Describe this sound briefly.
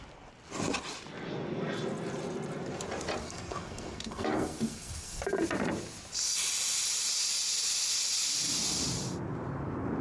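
Several knocks and clatters.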